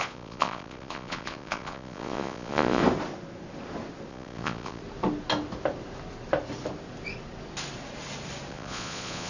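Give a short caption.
Housekeeping sounds in a small room: a microfiber cloth rubbing over furniture and a telephone, a drawer being opened, and many scattered clicks and knocks of objects being handled, with two longer stretches of rubbing hiss.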